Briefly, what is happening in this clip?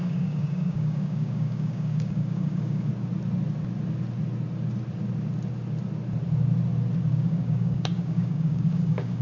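Steady low hum of kitchen equipment.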